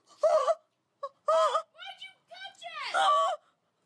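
A woman's string of short, high-pitched cries and wails, the longest near the end: she is in pain after catching a hard-thrown piece of bread that tore her fingernail.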